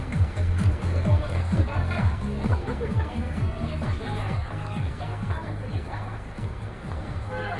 East Nanjin Road, Shanghai - Various sounds on the street
The crowd, Bicycle brake sound, Trumpet, Brakes sound, Footsteps, Traffic Sound, Binaural recording, Zoom H6+ Soundman OKM II
25 November 2013, 16:18